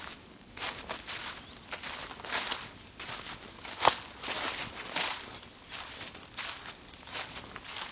me walking on dry leaves in a forest in early spring
birds, field-recording, footstep, forest, leaves, step, walk, walking